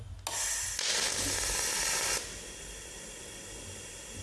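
TIG welding arc from a Unimig Razor 200 AC/DC TIG welder: the arc starts with two sharp clicks, then hisses steadily for about a second and a half before cutting off suddenly. A quieter hiss over a low hum carries on afterwards.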